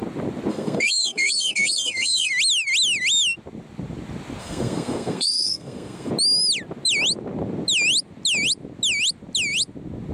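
Shepherd whistling commands to a working sheepdog. A run of quick warbling trills comes first, then after a pause a short rising note, a long falling note, a string of short dipping notes and a final held note near the end, over steady wind rumble on the microphone.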